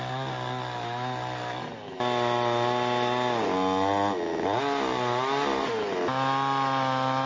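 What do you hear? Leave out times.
Kzubr chainsaw running and cutting into a log on a stump, its engine revving up and down again and again.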